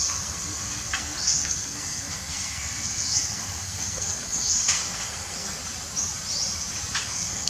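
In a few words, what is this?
chirping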